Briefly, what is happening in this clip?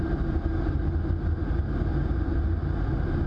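Indoor vertical wind tunnel running at flying speed: a steady, unbroken roar of rushing air and fans with a deep rumble and a steady hum, heard from inside the flight chamber.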